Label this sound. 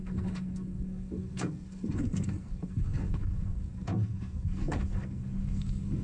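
boat motor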